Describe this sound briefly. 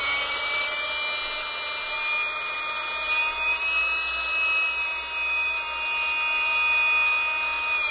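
Yivar rechargeable mini air pump running, driving air through a hose.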